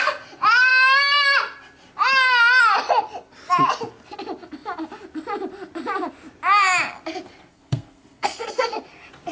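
A toddler crying in three long, high wails, then softer broken whimpers and fussing, with one more short wail about six seconds in.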